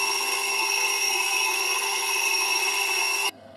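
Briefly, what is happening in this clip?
Metal lathe running with a quiet steady hum.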